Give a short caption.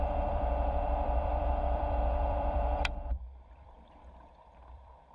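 Underwater scooter (diver propulsion vehicle) motor running steadily, a whine over a deep rumble, heard through the camera housing.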